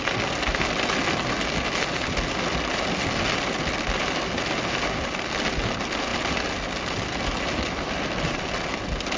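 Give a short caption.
Rain falling steadily on a moving car's roof and windscreen, heard from inside the car as an even hiss, with the car's road noise underneath.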